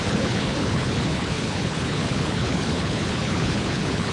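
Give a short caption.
Lake Superior waves breaking and washing up onto a sand beach.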